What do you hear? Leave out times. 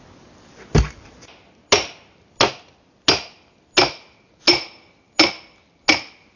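Steel splitting wedges being struck to split a section of cedar log: sharp, ringing metal-on-metal blows at a steady pace, a run of about eight, one more a little later.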